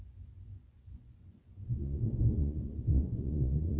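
Deep rumble of distant thunder that starts about two seconds in and carries on, over a faint low hum.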